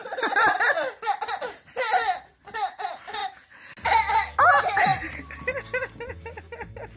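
A young child laughing hard in repeated bursts of high-pitched giggles, quickening into a rapid run of short laughs near the end. About three and a half seconds in, a low stepped hum starts underneath.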